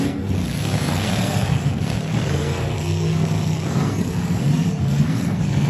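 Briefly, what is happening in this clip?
Several V8 demolition derby cars' engines running through open exhaust stacks, revving up and dropping back again and again as the cars drive and reverse around the arena, their overlapping engine notes rising and falling.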